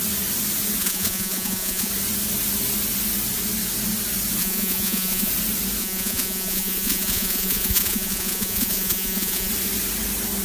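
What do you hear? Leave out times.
Compressed-air paint spray gun hissing as it sprays.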